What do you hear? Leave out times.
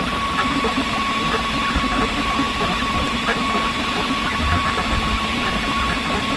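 A 3018 mini CNC laser engraver running through an engraving job: a steady machine hum with a constant high-pitched whine.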